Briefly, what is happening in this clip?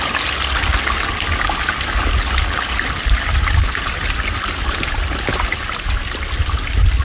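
Water trickling and splashing from the spout of a homemade cement garden waterfall into its stone basin, a steady patter of small drips and splashes.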